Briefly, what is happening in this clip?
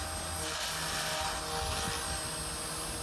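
Electric RC helicopter (ALZRC Devil 380) in flight: steady whine of the motor and main rotor with a buzz.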